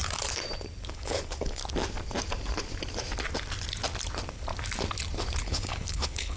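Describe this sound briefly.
Close-miked eating sounds: crunchy bites and chewing, with dense small clicks and crackles of food and mouth throughout.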